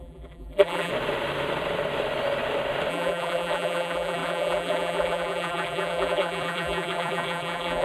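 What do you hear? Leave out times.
A quick run of clicks.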